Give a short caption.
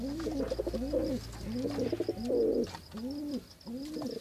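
Domestic pigeons cooing.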